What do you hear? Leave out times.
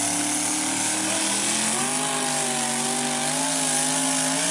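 Modified two-wheel-drive pulling truck's blown engine running at full throttle as it drags a weight-transfer sled.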